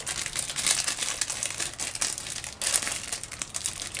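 Plastic wrapping of a cheddar cheese slice crinkling as it is unwrapped by hand.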